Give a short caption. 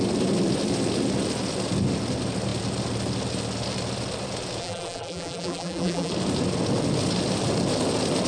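Heavy thunderstorm.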